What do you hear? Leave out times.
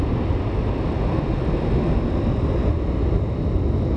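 Ilyushin Il-76TD's four turbofan jet engines at takeoff power as the freighter climbs out overhead.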